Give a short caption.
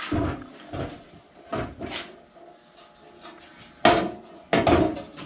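Metal wheel cover of a Delta 14-inch bandsaw being handled and fitted back onto the saw: a series of knocks and clunks.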